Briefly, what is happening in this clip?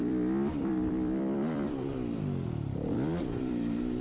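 Motocross bike engine revving hard, its pitch climbing and dropping again and again as the rider opens and closes the throttle and shifts gears around the track.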